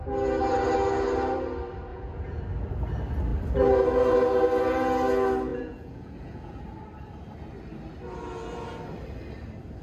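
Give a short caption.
Freight locomotive air horn sounding a series of blasts.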